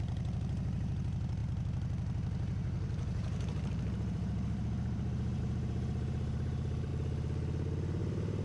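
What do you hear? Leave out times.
Harley-Davidson Dyna Street Bob (FXDB) motorcycle engine idling with an even low pulse.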